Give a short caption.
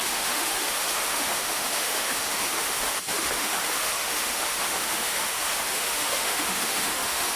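Galatea Creek, a mountain stream, rushing and cascading over boulders in a steady wash of water noise.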